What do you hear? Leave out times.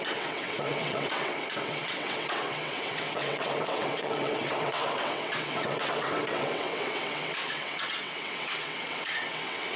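Two metal spatulas chopping and scraping rolled ice cream on a stainless steel cold plate: quick irregular clacks of the blades striking the steel, with scraping strokes between them.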